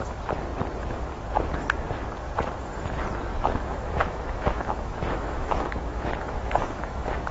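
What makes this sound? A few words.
footsteps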